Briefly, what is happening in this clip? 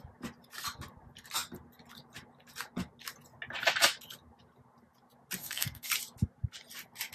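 Glossy photo cards being picked up off a table and stacked by hand: soft taps, slides and clicks of card against card and tabletop.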